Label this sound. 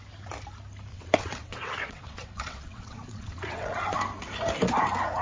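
water splashing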